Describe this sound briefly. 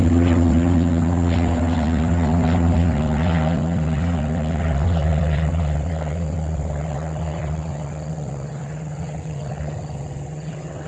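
Cessna 172 Skyhawk's piston engine and propeller passing overhead.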